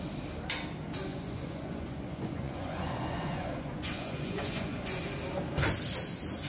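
Automatic sock boarding and pressing machine running with a steady mechanical hum, broken by several short hisses of its pneumatic actuators, most of them in the second half.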